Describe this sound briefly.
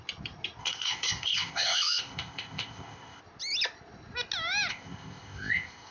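Young green parakeets giving short, squeaky, wavering whistled calls again and again.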